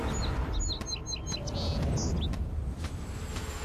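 Small birds chirping, a quick run of short high calls in the first two and a half seconds, over a steady low rumble.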